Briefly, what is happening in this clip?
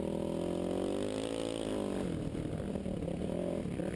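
ATV engine running under load, its pitch rising and falling with the throttle again and again.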